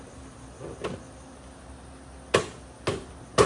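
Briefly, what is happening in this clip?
Sheet-metal side panel of a PC tower case being fitted and slid into place: light scrapes and small clicks.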